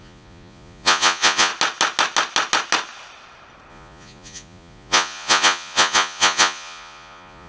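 Glock 19 9mm pistol fired rapidly in a timed drill: about a dozen shots in quick succession, a pause of about two seconds with a few faint clicks, then about eight more shots.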